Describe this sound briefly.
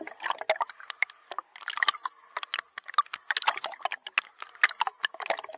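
Sea water splashing and sloshing close to the microphone in quick, irregular bursts, like a swimmer's strokes.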